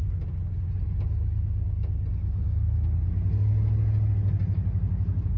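The LS V8 engine of a swapped 1977 Chevy Suburban running as the truck drives, a steady low hum that swells about three and a half seconds in and then pulses quickly before easing near the end.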